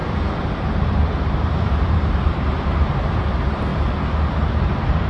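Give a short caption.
Steady low rumble of urban outdoor background noise, like distant street traffic, without a break.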